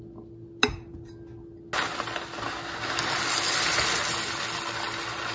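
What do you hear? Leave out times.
Dry cereal flakes poured from a plastic bag into a ceramic mug.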